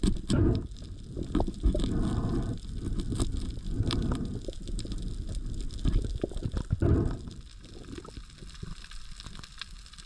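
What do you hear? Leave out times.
Muffled underwater water noise picked up by a submerged camera, with scattered knocks and clicks while a speared fish is handled on the spear and stringer.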